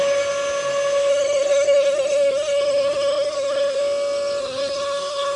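Small DC electric motor on a homemade toy rig, spinning up right at the start, then running with a steady, even-pitched whine.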